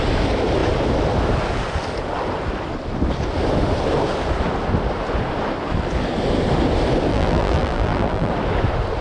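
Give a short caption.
Wind buffeting the microphone, rising and easing, over the wash of sea waves.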